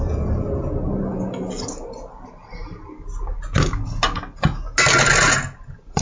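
Small sharp clicks and a short scratchy scrape as the motherboard of a Nintendo Switch is worked out of its metal frame with fingers and tweezers. A low handling rumble comes first.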